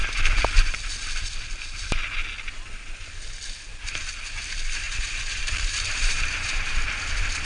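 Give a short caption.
Enduro mountain bike (Propain Tyee) rattling down a rough forest trail, tyres running over dry leaves and rock.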